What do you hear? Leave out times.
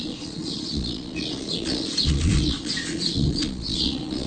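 Birds chirping continually, with a steady low sound underneath and a few sharp knocks.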